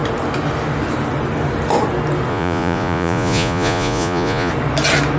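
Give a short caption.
A few light clinks and taps of a steel grinder jar and a spoon against a plastic strainer and glass bowl, as a thick blended paan mixture with ice cubes is emptied into the strainer and stirred.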